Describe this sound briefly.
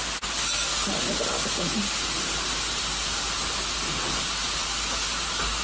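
Onions and mushrooms frying in oil in a pan: a steady sizzling hiss.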